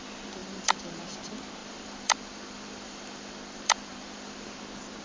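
Three sharp computer mouse clicks, about a second and a half apart, over a faint steady low hum.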